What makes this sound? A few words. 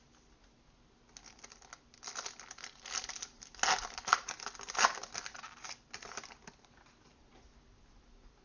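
card pack wrapper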